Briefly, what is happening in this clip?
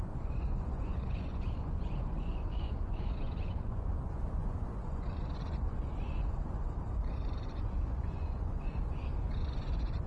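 A small animal calling.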